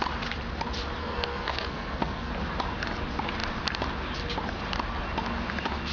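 Tennis balls struck by racquets and bouncing on a hard court in a practice rally, heard as sharp knocks over a steady background of outdoor noise.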